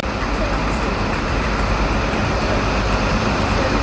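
Steady low rumble of a passenger train heard from inside the carriage.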